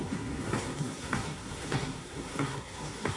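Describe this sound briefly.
Hand-cranked metal meat grinder being turned steadily, grinding a moist mix of grated young coconut and shrimp.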